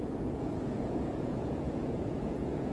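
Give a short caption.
Hot-air balloon's propane burner firing in one long, steady burn that starts abruptly.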